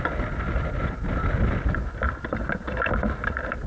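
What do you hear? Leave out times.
Wind and road rumble in a Jeep driving with its top off, with scattered clicks and rattles.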